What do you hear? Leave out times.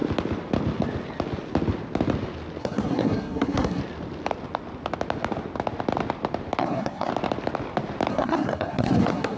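Fireworks display.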